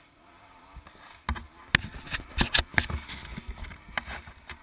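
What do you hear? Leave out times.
A dirt bike jolting up a rough, rocky trail.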